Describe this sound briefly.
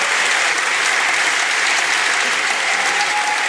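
Audience applauding steadily.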